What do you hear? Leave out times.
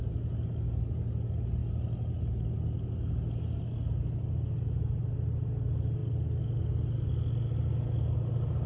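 Diesel engines of squid-fishing boats under way, a steady low drone that slowly grows louder.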